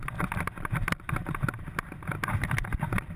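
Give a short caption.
Mountain bike ridden fast over a dirt forest singletrack: constant rattling and knocking from the bike and camera over the bumps, over a low rumble of tyres and wind on the microphone.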